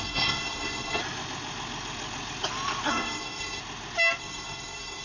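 A vehicle horn gives one short, loud toot about four seconds in, over the steady running of the jitney's engine.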